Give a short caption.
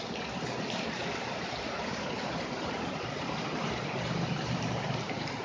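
Steady rain falling on paving and roofs, splashing into puddles on the lane.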